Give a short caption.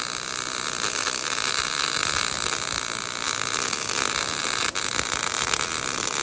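MIG welding arc running steadily while laying a vertical-uphill fillet weld on a steel T-joint.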